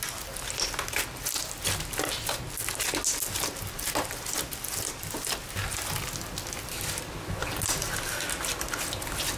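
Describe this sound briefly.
Hands kneading and pressing glossy slime mixed with glitter and small beads.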